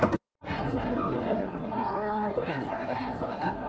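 Several people talking over one another in busy chatter, broken by a brief silent gap about half a second in.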